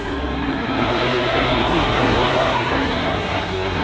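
Several paramotor engines droning overhead, heard from the ground, their pitches slowly drifting and crossing.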